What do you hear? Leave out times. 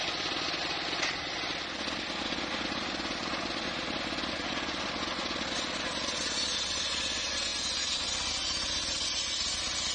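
Homemade engine-driven circular saw bench running steadily, its large blade ripping through teak logs.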